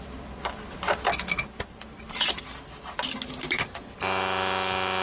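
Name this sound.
air compressor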